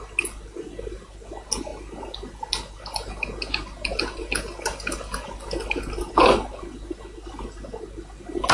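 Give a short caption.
Small clicks and taps of tools and a circuit board being handled on a workbench.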